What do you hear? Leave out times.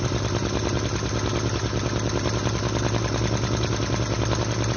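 Model V-twin flame-licker (vacuum) engine running steadily, with a rapid, even popping that its spring-loaded valves make as they draw the flames into the cylinders.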